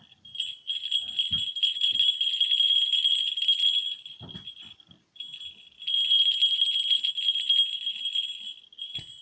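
A pair of small 18 mm falconry bells shaken by hand in two bouts of a few seconds each, giving a bright, high, sustained jingling ring with a short pause between the bouts.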